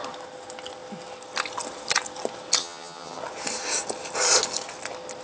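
Close-miked biting and chewing of food: wet smacks and sharp crackly bites at an irregular pace, the busiest stretch between about three and a half and four and a half seconds in, over a faint steady hum.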